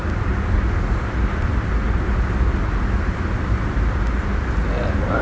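Steady low room noise, a rumble with a soft hiss, and no distinct events. Near the end comes a brief voiced sound.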